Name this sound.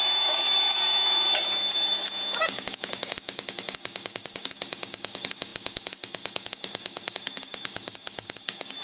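anvil hammering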